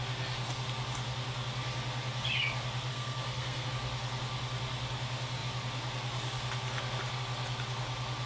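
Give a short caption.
Steady low hum throughout.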